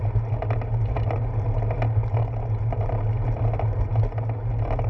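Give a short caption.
Bicycle rolling over a concrete path, heard through a handlebar-mounted GoPro: a steady low rumble from the tyres and vibration, with frequent small rattles and knocks over bumps and joints.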